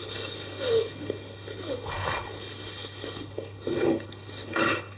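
Chewing and small mouth sounds while eating a mouthful of food, with a sharp click near the end. A faint steady low hum runs underneath.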